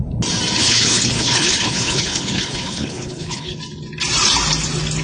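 Turmeric-coated boiled eggs frying in hot oil in a steel bowl, a steady sizzle that starts abruptly about half a second in, and a fresh burst of sizzle near the end as more eggs go in.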